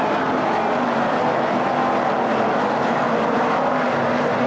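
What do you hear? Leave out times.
A pack of 410 winged sprint cars racing on a dirt oval, their 410-cubic-inch V8 engines running together as a steady, dense drone. Several engine notes weave up and down in pitch as the cars lift and get back on the throttle through the turns.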